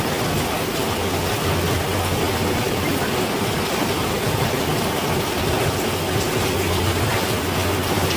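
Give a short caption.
Steady rain, an even unbroken hiss with a faint low hum underneath.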